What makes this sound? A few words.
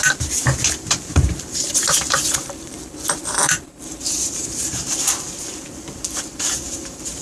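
hand tools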